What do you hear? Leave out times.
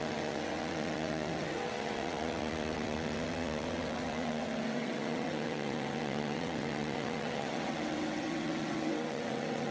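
Robatel DC160CC explosion-proof decanter centrifuge, belt-driven by a 10 hp electric motor, running steadily at speed with a water feed: a steady hum of several pitched tones that slowly swell and fade in turn, over an even hiss.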